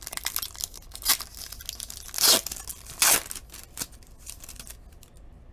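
Foil trading-card pack wrapper being torn open and peeled back, crinkling throughout, with two louder rips about two and a half and three and a half seconds in; the crinkling dies down about five seconds in.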